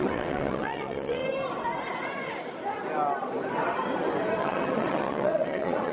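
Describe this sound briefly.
Many overlapping voices of spectators and coaches chattering in a large sports hall.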